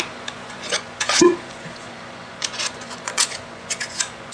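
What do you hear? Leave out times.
Wooden ramrod being pushed into the ramrod pipe under a muzzleloading pistol's barrel, scraping and rubbing in short strokes where it fits tight.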